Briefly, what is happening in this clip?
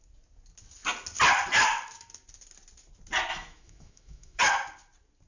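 Welsh terrier puppy barking in play at a light spot it is chasing: sharp, high barks, sometimes single and sometimes in quick runs of two to four, with short pauses between.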